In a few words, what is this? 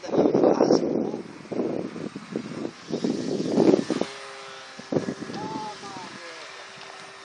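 model airplane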